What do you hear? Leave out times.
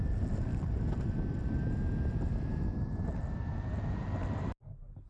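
Six-wheel electric skateboard riding on asphalt.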